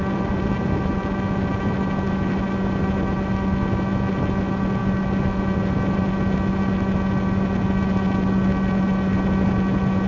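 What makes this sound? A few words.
drone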